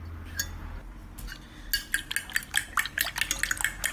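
Metal fork beating raw eggs in a ceramic plate, its tines clinking rapidly against the plate at about seven strikes a second from about two seconds in, after a single tap before that.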